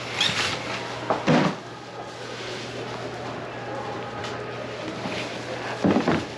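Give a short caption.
Cardboard shoe boxes and sneakers being handled on a shop counter: a series of sharp knocks and thumps as boxes are closed, moved and stacked.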